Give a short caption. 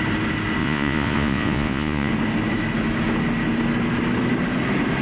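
2009 Yamaha Vector snowmobile's four-stroke three-cylinder engine running along at trail speed.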